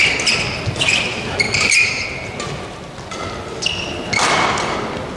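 Badminton players' court shoes squeaking in short chirps on the court mat, with scattered footfall thuds.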